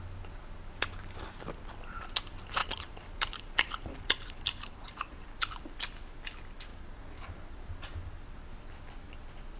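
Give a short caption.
A person chewing a mouthful of tteokbokki and sauced fried chicken, with many short, sharp mouth clicks and smacks at irregular intervals.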